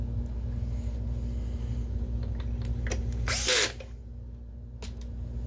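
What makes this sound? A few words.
cordless drill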